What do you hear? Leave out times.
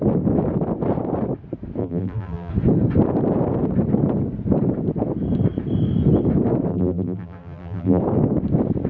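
Gusting wind buffeting the microphone.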